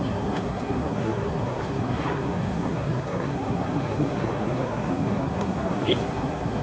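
Steady low wind noise buffeting the microphone, with a few faint clicks.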